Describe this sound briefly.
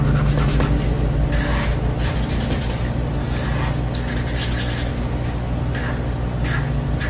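Felt-tip marker scribbling back and forth on paper in quick repeated strokes, colouring in a large area.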